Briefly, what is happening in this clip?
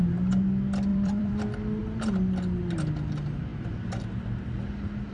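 A motor vehicle engine nearby.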